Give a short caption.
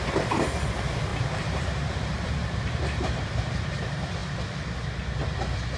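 JR Shikoku 2000 series diesel railcars accelerating away from a station, the diesel engines droning and stepping up under power as the cars rush past.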